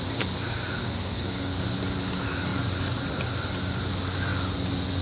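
Steady high-pitched insect chorus droning without a break, with a few faint clicks.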